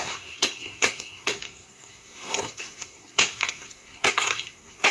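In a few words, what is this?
machete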